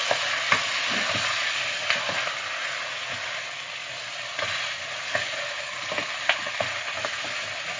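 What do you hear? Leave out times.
Chunks of raw meat sizzling in a pot of fried spice masala as they are stirred with a spatula, with frequent knocks and scrapes of the spatula against the pot.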